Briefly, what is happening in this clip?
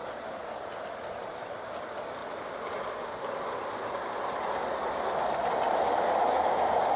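LGB garden-scale model train, a battery-powered Corpet-Louvet loco hauling coaches, rolling along the track with a steady noise of wheels on rail.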